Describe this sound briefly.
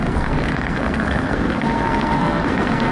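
City street traffic running steadily.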